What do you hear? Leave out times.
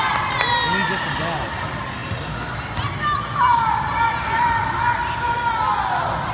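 Sounds of an indoor volleyball rally: the ball being struck and bouncing in sharp knocks, with voices calling out over the play.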